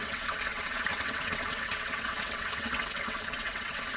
Eschenau, Kerkerbachtal - water flow, former iron ore mine
Seeking shelter from rain, in the remains of an old iron ore mine. The inscription says: "Eisensegen 1937", but in fact mining here and in the whole area started already in the 18th century. Clear water flows out of a tube, some people come here daily to fill their bottles and canisters for drinking water.
(Sony PCM D50, Primo EM272)